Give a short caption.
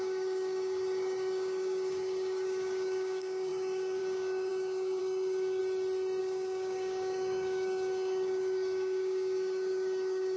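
Five-axis CNC wood carving machine's router spindle running with a steady whine, with the hiss of the bit cutting a wooden furniture leg turned on the rotary axis.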